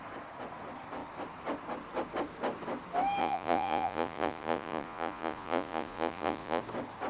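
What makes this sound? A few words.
steam locomotive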